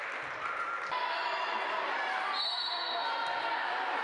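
Basketball game sound in a school gym: indistinct voices from players and onlookers, with a basketball bouncing on the hardwood court. About a second in, the sound changes abruptly, and several high, held tones follow.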